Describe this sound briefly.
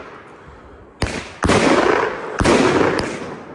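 Aerial fireworks going off in quick succession.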